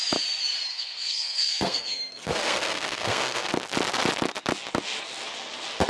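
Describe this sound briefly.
A 500 gram firework cake firing a long string of shots: sharp launch reports and bangs with dense crackling between them.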